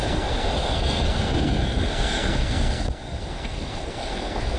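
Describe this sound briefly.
Wind buffeting the microphone over the rush and slap of choppy water along the hull of a small wooden sailing dinghy under way in a fresh breeze.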